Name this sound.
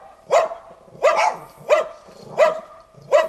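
dog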